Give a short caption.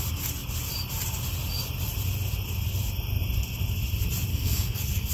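Crickets chirping steadily in a night-time chorus, with a low steady hum underneath.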